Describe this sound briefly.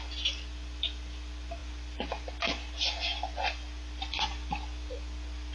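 Spoon scraping and tapping against the inside of a paper cup of shaved ice, scooping out the last bits: a scattered string of faint, sharp clicks and short scrapes.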